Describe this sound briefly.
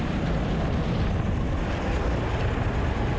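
Sodi racing kart's engine running hard at race speed, its pitch rising and falling through the corners, under heavy wind noise on the onboard camera microphone.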